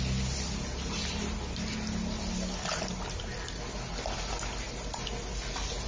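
Hand mixing raw pork pieces in tamarind water in a metal pot: soft sloshing and squelching of the liquid and meat, with a few sharp clicks.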